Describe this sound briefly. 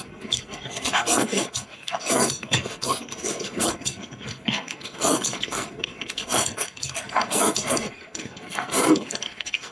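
Close-miked eating: noodles slurped up and chewed, with chopsticks clicking against a plate, as a string of short, sharp sounds at uneven intervals.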